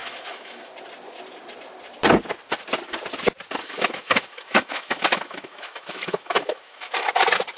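A sharp knock about two seconds in, then a run of irregular light taps and clicks.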